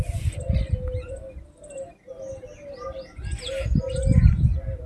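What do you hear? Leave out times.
Background birdsong: many short, high chirps from small birds over a low cooing note repeated again and again, with a low rumble on the microphone.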